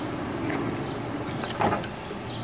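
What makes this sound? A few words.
metal tapping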